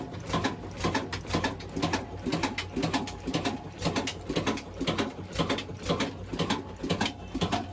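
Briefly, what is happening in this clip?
Old 35 HP Hornsby horizontal stationary diesel engine running at a steady speed, its firing strokes making an even, repeating beat.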